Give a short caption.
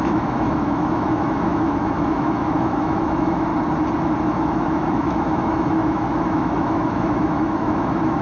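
Steady in-flight cabin noise of a Boeing 767-300ER: the constant drone of the wing-mounted turbofan engines and the rush of air over the fuselage, heard from inside the cabin, with a low hum held at one pitch.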